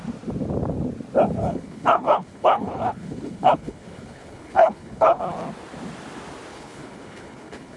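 Thai Ridgeback dog barking in short, sharp yaps with her head down a crab hole in the sand: a quick cluster of about seven starting one and a half seconds in, then three more around five seconds.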